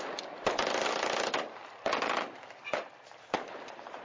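A rapid string of sharp explosive bangs packed tightly together for about a second, then a shorter cluster and a few single bangs spaced about half a second apart: celebratory bangs during Basant.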